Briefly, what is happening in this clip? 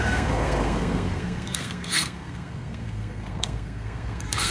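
Corded electric screwdriver whirring in runs as it drives the clutch spring bolts of a motorcycle engine, with sharp clicks now and then from its slip clutch as each bolt reaches the set tightness.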